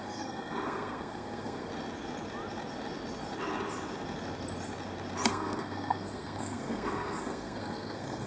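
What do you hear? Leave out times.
Outdoor background: a steady low hum and rumble.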